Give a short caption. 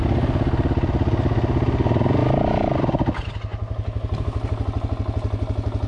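Dirt bike engine running steadily at low speed.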